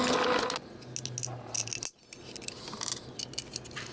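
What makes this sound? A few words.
drill press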